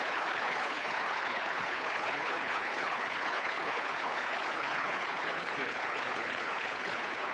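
Studio audience applauding in a steady round of clapping.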